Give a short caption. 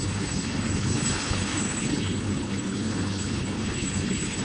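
Helicopter running steadily, its engine and rotors making a constant low hum.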